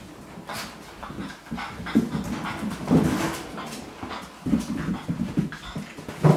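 Small puppies play-fighting, giving short bursts of puppy noises over the sound of scuffling, with the sharpest burst near the end.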